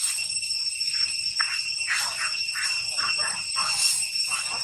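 Steady high-pitched insect drone made of several held tones, with a dozen or so short, falling chirp-like calls at irregular intervals over it.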